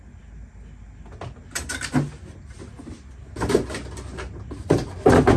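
Cardboard box and plastic packaging being handled: short bursts of rustling and knocking about one and a half seconds in, again about three and a half seconds in, and loudest near the end.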